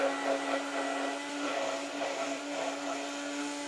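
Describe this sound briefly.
Handheld immersion blender running steadily as it purées a thin mint sauce in a cup, its motor giving an even hum.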